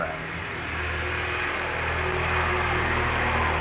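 A motor vehicle's engine running nearby: a low, steady rumble that grows louder from about a second in.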